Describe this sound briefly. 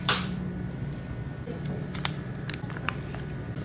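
Clear plastic lid of a convenience-store lunch box being handled and pulled off the tray.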